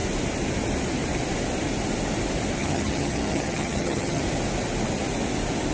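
Steady rushing of river water spilling over a low concrete weir, an even wash of sound with no separate splashes.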